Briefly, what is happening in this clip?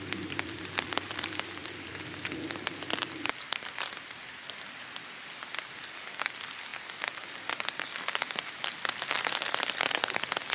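Steady rain falling, with a dense, irregular ticking of drops striking close by over a soft hiss.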